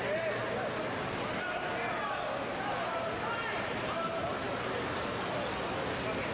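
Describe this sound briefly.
Crowd of spectators and teammates shouting and cheering over the steady splashing of freestyle swimmers in an indoor pool.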